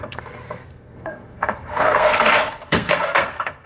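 Silicone spatula stirring and tossing moist stuffing in a glass mixing bowl: quiet faint scraping at first, then a louder spell of rustling scraping from about halfway, with a single sharp knock near the end.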